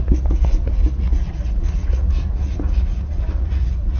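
Marker pen writing on a whiteboard: a quick run of short strokes, over a low steady hum.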